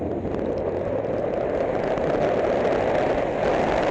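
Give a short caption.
Motorcycle engine running steadily while riding on a wet road, under a rush of wind and road noise.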